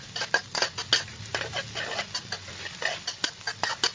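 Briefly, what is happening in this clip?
Sliced shallots sizzling in vegetable oil in a metal wok, stirred with a metal spatula that clicks and scrapes against the pan again and again.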